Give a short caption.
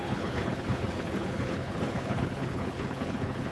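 Honda Gold Wing GL1800's flat-six engine running steadily at cruising speed, heard from the rider's seat under a constant rush of wind over the microphone.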